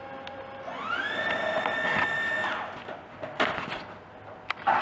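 Kitchen food processor fitted with its plastic blade, spinning up about a second in with a rising whine, running steadily for about two seconds, then winding down as it mixes flour and caster sugar. A few sharp plastic clicks and knocks follow, the loudest near the end.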